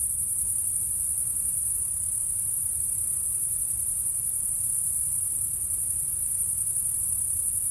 In my garden, listening to... you !
Zoom H4n + Soundman OKM II classic